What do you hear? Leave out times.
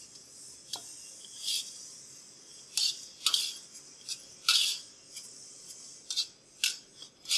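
A cooking utensil scraping and clinking against a pan while octopus pieces are stir-fried in sauce.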